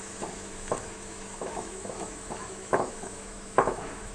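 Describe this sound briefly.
A spatula stirring onions simmering in pomegranate juice in a non-stick kadai.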